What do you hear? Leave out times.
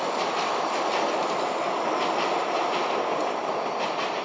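N700 series Shinkansen train running along a concrete viaduct: a steady rolling noise of the wheels on the rails, with faint clicks over the rail joints and now and then a faint high wheel squeal.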